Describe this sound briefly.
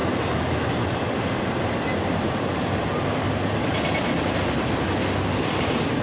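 CSX freight train's cars rolling past on the rails, a steady noise of wheels on track.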